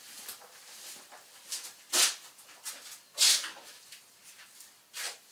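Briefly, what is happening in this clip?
Thin metal shim stock being cut and handled while shims are made up for the headstock bearing caps.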